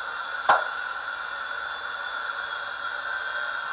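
A thrown screwdriver strikes the target board once, a sharp knock a little under a second in, over a steady high-pitched hiss and whine.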